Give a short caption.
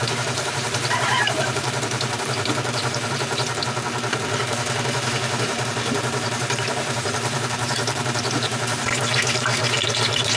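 Battered banana slices frying in hot oil in a pan.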